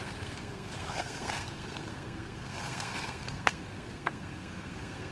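Dry fallen leaves rustling and crunching under macaques' feet as they move over the leaf litter, with a sharp click, like a twig snapping, about two-thirds of the way through.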